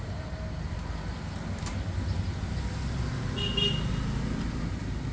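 Steady low rumble of a motor vehicle's engine, with a short high horn toot about three and a half seconds in and a few faint clicks.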